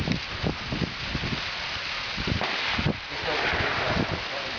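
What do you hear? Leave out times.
Gusty wind buffeting the microphone.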